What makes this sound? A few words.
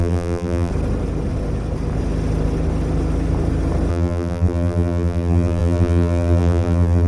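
utility vehicle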